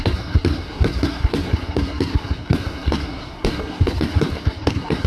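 Aerial fireworks bursting in a rapid barrage, a dense, irregular string of sharp booms and cracks, about three or four a second.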